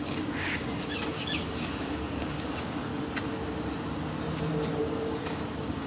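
Steady low mechanical hum with a few short high chirps about half a second in, and occasional faint clicks.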